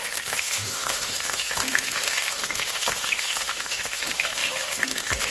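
Lemongrass, salam leaves, lime leaves and galangal frying in hot oil in a pan: a steady sizzle full of fine crackles.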